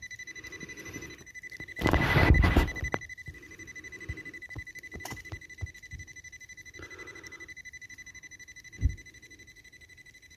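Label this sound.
metal detector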